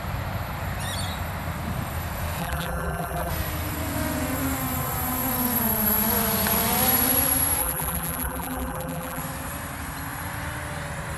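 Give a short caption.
Radio-controlled model plane flying over.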